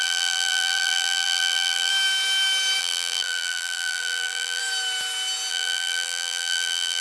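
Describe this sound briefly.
Electric handheld router running with a high whine as its bit cuts along the edge of an end-grain wooden tabletop.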